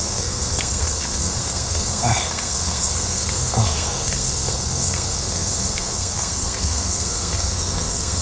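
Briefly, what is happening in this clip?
A steady, high-pitched outdoor insect chorus over a low background rumble, with a few faint soft ticks.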